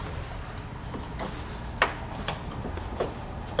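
A handful of light, sharp clicks and taps from a tent's hooks and fabric being worked at the wheel arch, spaced irregularly about half a second to a second apart, the loudest near the end, over a low steady room hum.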